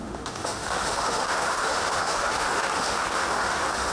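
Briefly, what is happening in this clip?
A congregation applauding.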